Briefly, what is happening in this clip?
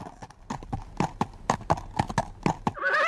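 Horse hooves clip-clopping.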